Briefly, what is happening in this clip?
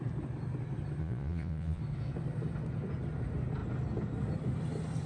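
Hidromek 310 crawler excavator's diesel engine running steadily under working load.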